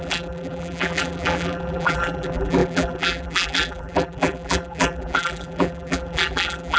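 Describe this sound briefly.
Chinese cleaver chopping a cooked chicken on a round end-grain wooden chopping block.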